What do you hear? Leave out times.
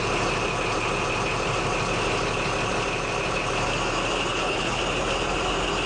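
Class 43 HST power car's Paxman VP185 V12 diesel.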